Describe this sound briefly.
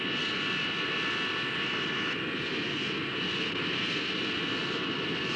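Jet airliner's turbine engines running steadily: a constant high whine over a low rumble, unchanging throughout.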